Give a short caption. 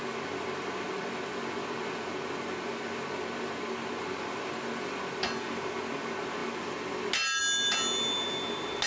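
Hammer blows on hot steel at an anvil while forging a claw hammer, over a steady background drone.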